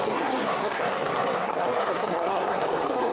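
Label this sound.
skateboard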